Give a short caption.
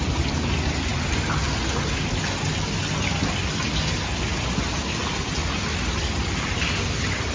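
Water falling and splashing steadily in an indoor atrium garden's water feature, an even rain-like hiss, with a steady low hum beneath it.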